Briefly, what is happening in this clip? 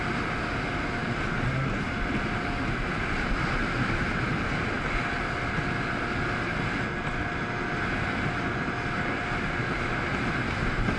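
Kawasaki Ultra 130 DI jet ski under way: its two-stroke triple engine runs steadily under the rush of water against the hull and wind on the microphone.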